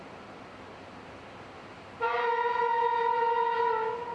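Electric locomotive horn of a Flåm Railway train sounding one long blast of about two seconds, a chord of several notes that starts about two seconds in and then trails off. Before it there is the steady hiss of the approaching train.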